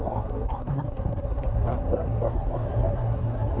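Honda Crosstourer's V4 engine running steadily at motorway cruising speed, a constant low drone mixed with wind and road noise. Brief voices come through over it, with a laugh near the end.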